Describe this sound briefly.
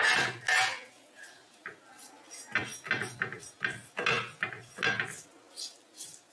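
Rusty metal bench-grinder parts being handled and rubbed in a metal tray: irregular scraping and rubbing with small metallic clinks, including a paintbrush worked over a wet wheel guard.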